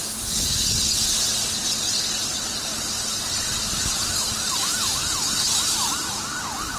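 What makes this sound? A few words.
siren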